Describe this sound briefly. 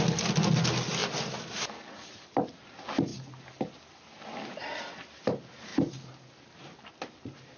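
Dry straw rustling as it is handled and packed by hand into a metal lautering trough, layering the straw filter bed.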